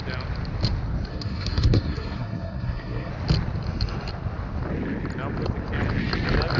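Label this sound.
wind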